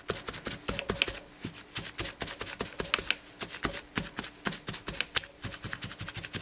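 Crumpled paper towel dabbed repeatedly onto a wet paint wash on a journal page, lifting paint: a quick, irregular run of soft taps, several a second.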